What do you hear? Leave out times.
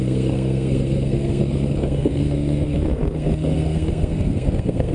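BMW R75/57R boxer-twin motorcycle engine running under way at road speed, heard from the rider's position with wind noise over the microphone.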